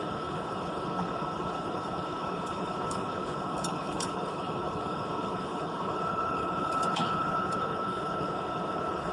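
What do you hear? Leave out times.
A few small clicks and taps of a stage insert and screwdriver being handled on a metal microscope stage.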